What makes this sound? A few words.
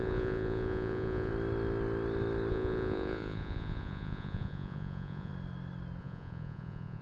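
motorcycle engine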